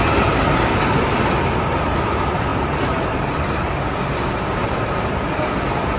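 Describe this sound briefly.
Steady background noise of a large indoor hall, an even rumble and hiss with no distinct events.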